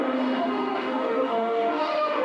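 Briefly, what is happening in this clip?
The church bells of York Minster rung in changes: bells struck one after another in a continuous run, their tones overlapping without a break.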